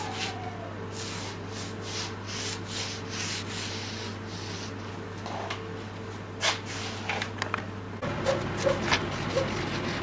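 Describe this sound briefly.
Gloved hand rubbing oil into oak wood: soft, repeated wiping strokes with small clicks over a steady low hum.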